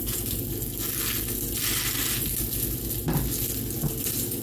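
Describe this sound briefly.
Sausage patties sizzling in a frying pan, the hiss swelling as a silicone spatula turns and presses them.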